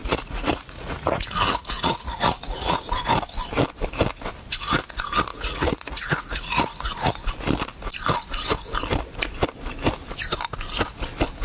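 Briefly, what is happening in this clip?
Close-miked biting and chewing of ice frozen with basil seeds: a dense, continuous run of sharp crunches and cracks as the ice is bitten off and crushed between the teeth.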